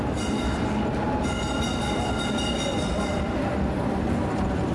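Istiklal Street nostalgic tram running along its rails, a steady running noise with a high whine over it from about half a second in that fades out at about three and a half seconds.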